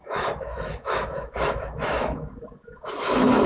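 Instant ramyeon noodles being slurped from chopsticks: a few short slurps about every half second, then one longer, louder slurp about two and a half seconds in.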